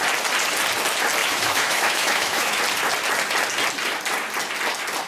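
Audience applauding, many hands clapping together in a steady wash.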